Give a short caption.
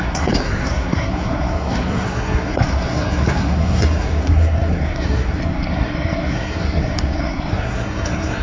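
Outdoor city ambience: a steady low rumble.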